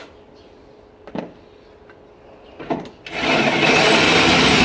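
A few light clicks, then about three seconds in a corded electric drill starts up and runs loud, boring into the truck's steel frame.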